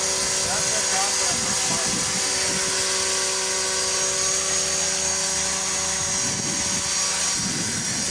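Align T-Rex 500 electric RC helicopter hovering, its motor and rotors giving a steady, multi-toned whine. Near the end the pitch falls as it lands and spools down.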